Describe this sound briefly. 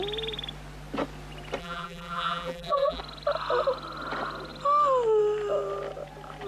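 A series of exaggerated, drawn-out vocal yawns from the cat and frog puppet characters, each one sliding down in pitch.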